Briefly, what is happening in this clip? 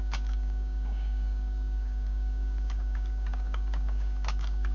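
Typing on a computer keyboard: irregular keystroke clicks, sparse at times and in quick runs at others, over a steady low hum.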